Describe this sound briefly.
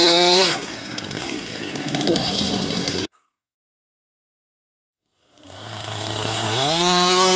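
Stihl MS 261 C two-stroke chainsaw revving up and cutting across a black walnut slab at full throttle, its pitch dipping again and again as the chain bites into the wood.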